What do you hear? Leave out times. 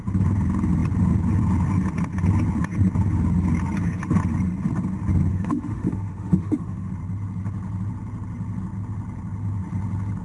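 ATV engine running with a steady low drone.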